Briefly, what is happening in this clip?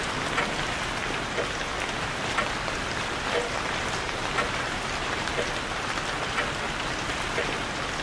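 Steady rain falling: an even hiss dotted with many small ticks of drops.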